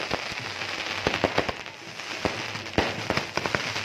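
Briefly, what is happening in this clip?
Fireworks going off: a continuous crackle with many sharp bangs and pops, as shells burst in the air.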